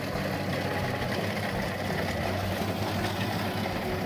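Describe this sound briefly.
Small rice combine harvester's engine running steadily as it works through the rice field, a constant low hum with a mechanical rattle over it.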